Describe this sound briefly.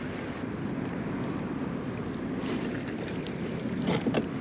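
Water lapping against a plastic fishing kayak's hull, with wind on the microphone and a few light knocks.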